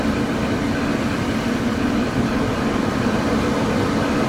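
Steady hum and hiss from sound-fitted model railway locomotives standing idle on the layout.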